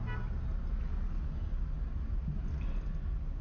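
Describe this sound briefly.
Mitsubishi Lancer A172's engine running at low speed in slow street traffic, heard from inside the cabin.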